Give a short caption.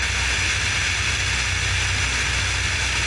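Piper Warrior's four-cylinder Lycoming engine and propeller running steadily on final approach, with a low engine hum under a loud rush of air. No change or break in the sound.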